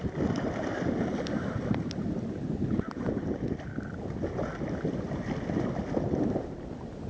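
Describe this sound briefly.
Sevengill shark thrashing at the surface beside a kayak.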